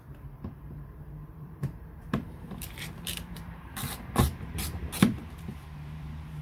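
Plastic clicks and scraping as a screwdriver pries at the bottom edge of a VW Passat B6 front door trim panel, with two sharp snaps about four and five seconds in as the panel's clips let go.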